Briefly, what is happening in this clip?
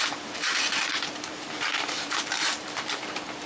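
A padded paper mailing envelope being slit open with a small knife, in irregular bursts of cutting, scraping and paper crinkling, with a few sharp clicks.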